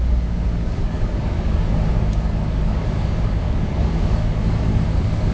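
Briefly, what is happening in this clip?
Cessna 172's piston engine and propeller heard from inside the cabin on a landing approach.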